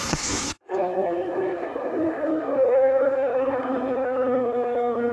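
A steady rushing noise of rain and floodwater cuts off about half a second in. Then a siren sounds one long tone that slowly falls in pitch.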